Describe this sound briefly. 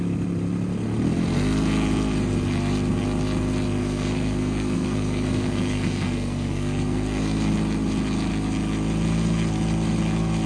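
Engine of a 3-metre Giles 202 RC model plane running steadily at low throttle, close up, after being hand-started by flipping the propeller. Its pitch steps up or down to a new steady level a few times as the throttle is moved.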